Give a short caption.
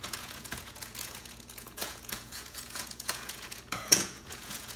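Packaging crinkling and rustling in irregular bursts as hoop parts and sticker sheets are handled and unwrapped.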